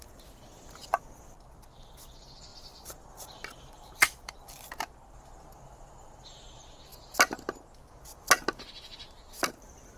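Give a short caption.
Knife cutting into a raw peeled root, with chunks knocking onto an enamel plate and into a metal pot: scattered sharp clicks and knocks at uneven intervals.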